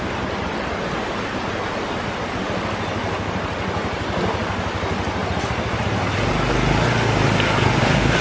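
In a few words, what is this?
motorcycle engine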